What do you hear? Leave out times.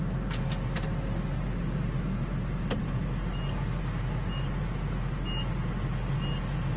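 Tractor engine running steadily, heard from inside the cab.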